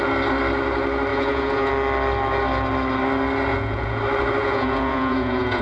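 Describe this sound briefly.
Race car engine running hard at high revs, heard from inside the cockpit, pitch holding fairly steady with small shifts as the throttle changes.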